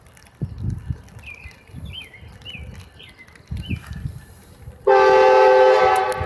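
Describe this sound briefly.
Diesel freight locomotive's air horn.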